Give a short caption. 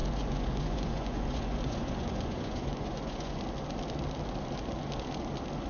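Steady road noise inside a car's cabin cruising at about 67 km/h.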